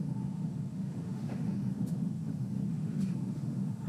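Steady low rumble on the soundtrack of old videotape footage played back through room speakers, with a couple of faint clicks about two and three seconds in.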